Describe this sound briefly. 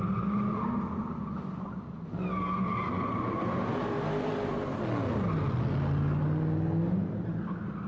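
Car tires squealing in long continuous screeches, a high steady squeal with the engine revving up and down beneath it. It swells and fades in repeated passes, dipping briefly several times between them.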